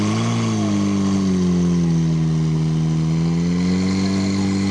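Portable fire pump engine running hard at high revs while pumping water out through the attack hoses, its pitch rising and falling slightly about half a second in, then holding steady.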